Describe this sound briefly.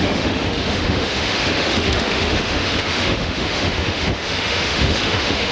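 Crushed stone pouring from a loading chute into an open steel freight wagon, a steady loud rushing hiss of falling gravel.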